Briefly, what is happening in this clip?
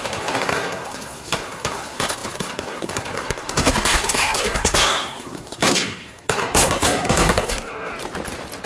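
Battle-scene gunfire: repeated rapid bursts of automatic rifle and machine-gun fire.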